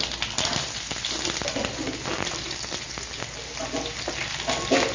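Sliced onion and garlic sizzling in hot oil in a stainless steel sauté pan, stirred with a metal spoon that clicks and scrapes against the pan. The sizzle gets louder just after the start as the onion goes in.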